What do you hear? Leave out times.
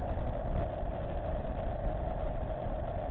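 Motorcycle engine running at a steady cruise with road and wind noise, heard from the moving bike; the sound stays even throughout with no revving or gear changes.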